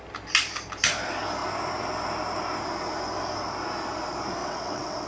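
Kitchen torch being lit: a few sharp igniter clicks, then it catches about a second in and burns with a steady hiss. The torch is hard to light and is due to be replaced.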